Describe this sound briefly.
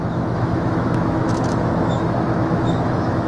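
Steady low machinery hum from the passing cruise ship Asuka II, several held low tones over a wash of noise.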